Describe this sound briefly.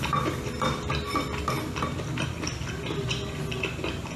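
Bamboo skewers knocking and scraping against a metal bowl, a scatter of short clicks and clinks.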